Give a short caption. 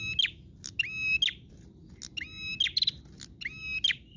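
Caged prenjak calling over and over in long repeated sequence.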